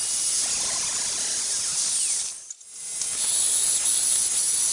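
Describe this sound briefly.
Belt grinder with an abrasive belt grinding a steel knife blank cut from a truck leaf spring: a loud, steady, hissing grind of belt on steel.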